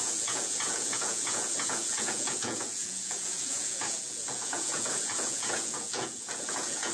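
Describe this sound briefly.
Sliced onion and capsicum sizzling in a steel frying pan over a high gas flame, with a metal ladle clattering and scraping against the pan as they are stirred.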